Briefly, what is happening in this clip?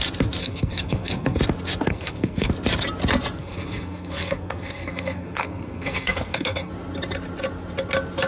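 Small hard parts and hand tools being handled on a workbench: irregular clicks, taps and light scrapes throughout, over a faint steady electrical hum.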